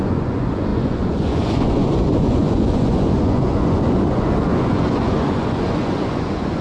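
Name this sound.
ocean surf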